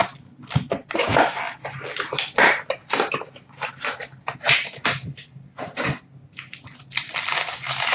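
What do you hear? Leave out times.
A small sealed cardboard hockey-card box and its wrapping being torn open by hand, with irregular crinkling, tearing and rustling.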